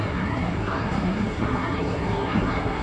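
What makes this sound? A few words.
spoon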